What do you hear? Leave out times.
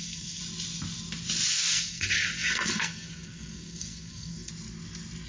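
Breakfast being made at a kitchen counter.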